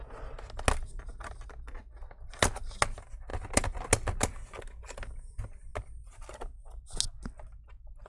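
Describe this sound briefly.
Plastic pry tool working along the edge of an Asus ROG G513QY laptop's plastic bottom cover, giving a run of irregular sharp clicks and snaps as the cover's clips come loose.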